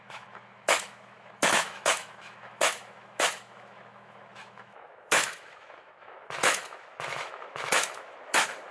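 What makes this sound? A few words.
rifle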